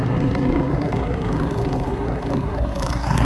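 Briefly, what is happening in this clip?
Predator 212 single-cylinder four-stroke engine on a long-tail mud motor running steadily at speed, pushing a heavily loaded small boat.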